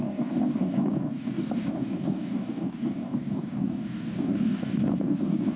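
Wind on the microphone outdoors: a steady low rumble with faint scattered clicks.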